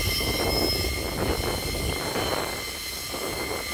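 Loaded gypsum hopper wagons rolling past, a low rumble of wheels on the rails that eases slightly after about three seconds.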